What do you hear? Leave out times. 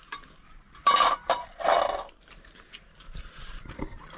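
Kitchen clatter of dishes and utensils: scattered clinks and knocks.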